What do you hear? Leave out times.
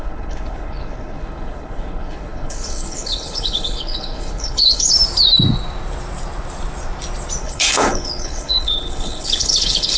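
Birds chirping off and on, with light handling noises.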